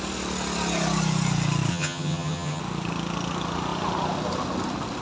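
A vehicle engine running under load. It swells louder about a second in, then settles to a steady drone.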